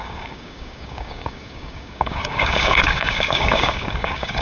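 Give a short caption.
Irregular knocks and rustling close by while a hooked salmon is played from the riverbank.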